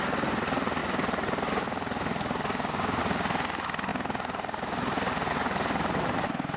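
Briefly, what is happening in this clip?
MV-22 Osprey tiltrotor hovering low, its proprotors and turboshaft engines making a steady, loud drone.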